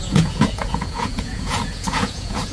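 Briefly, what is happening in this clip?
Outdoor farmyard background: an animal's short run of descending chirps, a faint steady high whine, and two sharp knocks.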